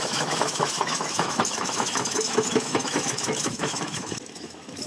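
Horse-drawn potato digger clattering and rattling as a pair of draft horses pull it, its rotating arms and iron works knocking in a fast, uneven run. The clatter drops off about four and a half seconds in.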